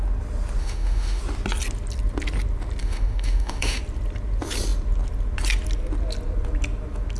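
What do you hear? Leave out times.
Chewing mouthfuls of instant noodles, with a metal fork clinking and scraping against a stainless steel plate.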